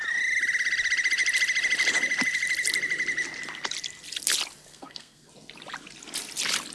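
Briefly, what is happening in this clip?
Outdoor wildlife ambience.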